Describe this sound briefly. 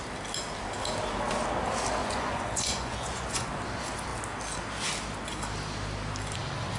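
Kitchen knife slicing through raw pig's-head flesh to cut out the tongue: faint wet cutting with a few light clicks of the blade, over a low steady hum.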